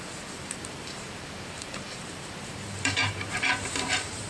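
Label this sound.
knitting needles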